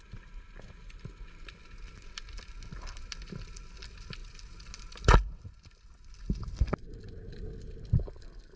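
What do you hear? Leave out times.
Underwater sound picked up by a dive camera: a dense, steady crackle of countless tiny clicks over water noise, typical of snapping shrimp on a Florida Keys reef.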